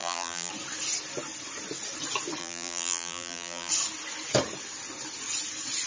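Kitchen tap running a steady stream into a pot of blanched pork ribs sitting in a stainless steel sink, the water splashing over the meat. A few light knocks are heard, the sharpest about four and a half seconds in.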